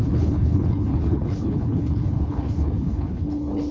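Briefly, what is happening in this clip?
A boat's engine running steadily underway, a constant hum over heavy low rumble from the hull on the water and wind.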